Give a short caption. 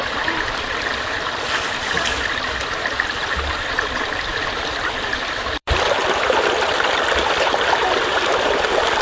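Shallow rocky stream running and trickling over stones.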